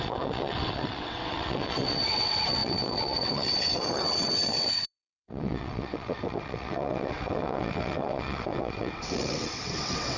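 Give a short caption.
GB Railfreight Class 66 diesel-electric locomotive running slowly at close range, its EMD two-stroke diesel engine working over the rumble of the wheels on the rails.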